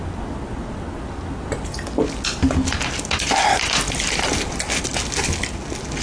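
Plastic cola bottle crackling and clicking as it is set down and its screw cap is twisted back on. A quick cluster of sharp crinkles and ticks starts about two seconds in.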